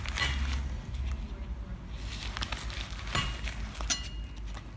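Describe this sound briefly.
Padded bubble mailer being cut and torn open by hand with a knife: a continuous crinkling and tearing of paper and bubble-wrap lining.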